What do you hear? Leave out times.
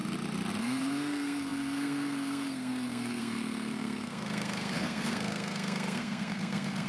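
Saito FG-60R3 three-cylinder four-stroke petrol radial engine running on the ground with its propeller turning.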